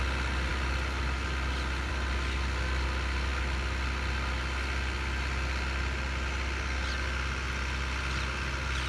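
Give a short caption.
Tractor engine running steadily under load as it pulls a cotton planter through the field, fading slightly as it moves away.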